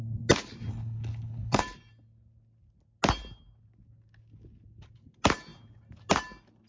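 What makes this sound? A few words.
rifle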